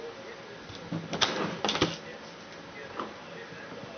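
A few sharp clicks and taps, the clearest about a second and a half and two seconds in, over a quiet background.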